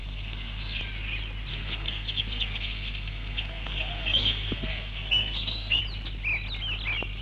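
Birds chirping and twittering: many quick, short chirps and trills in a dense chorus, over a steady low hum.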